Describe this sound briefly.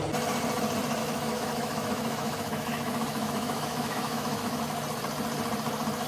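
Machinery running with a steady motor hum made of several tones, its pitch and tone changing abruptly a few times.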